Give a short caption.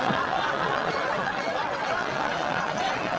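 Audience laughing steadily, many voices chuckling and laughing together.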